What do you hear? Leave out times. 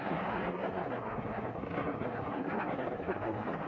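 Horses galloping and a stagecoach rumbling in a chase on an old, noisy film soundtrack, with sharp cracks of gunfire all through it.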